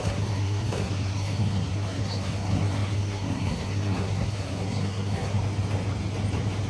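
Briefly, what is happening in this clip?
Steady low electric hum and running noise of a mandarin sorting machine's motors and roller conveyor, with a few light knocks scattered through.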